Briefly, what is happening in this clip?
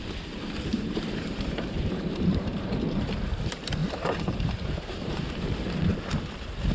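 Wind buffeting the microphone as a mountain bike rides along a trail, with a steady rushing hiss from the tyres rolling over dry fallen leaves.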